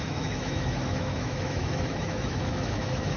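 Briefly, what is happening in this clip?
PDX-1004 double-basket commercial dishwasher running its wash cycle: a steady noise of the wash pump and water spraying inside the closed hood.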